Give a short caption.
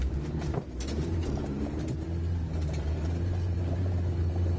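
An off-road 4x4's engine running steadily under load in low gear, heard from inside the cabin, with a few sharp knocks from the rough ground.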